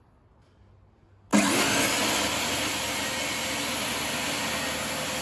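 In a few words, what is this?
circular saw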